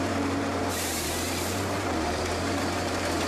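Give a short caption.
Rottne H20 harvester's 254-hp diesel engine running under load with hydraulic whine, its pitch wavering as the head feeds and processes a stem.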